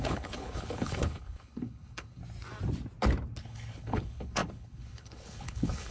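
A car's outside door handle pulled and the door unlatching and swinging open, with a run of clicks and knocks and a sharp thump a little over two and a half seconds in, over rustle from the phone being handled.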